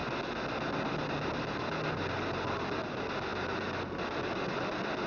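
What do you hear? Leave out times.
P-SB7 spirit box sweeping the radio band, its steady static hiss playing through a small external speaker, with faint low hum tones that shift in pitch.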